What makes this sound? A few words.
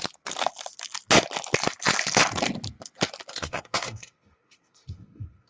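card pack wrapper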